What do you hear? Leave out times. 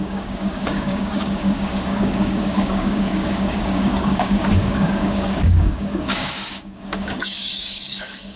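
Cafe work sounds.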